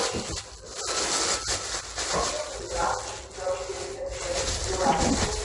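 Thin plastic bag crinkling and rustling as it is handled and unwrapped from a drink bottle, with faint voices behind it.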